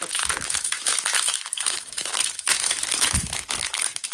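Foil trading-card booster pack wrapper crinkling as it is pulled open by hand.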